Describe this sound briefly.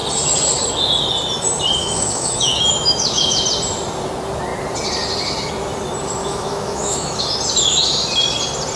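Small birds chirping and trilling continuously, many high, quick calls overlapping, over a faint steady hum.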